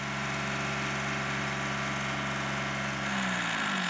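Compact tractor's diesel engine running steadily as the tractor is eased up into position, its pitch rising slightly near the end.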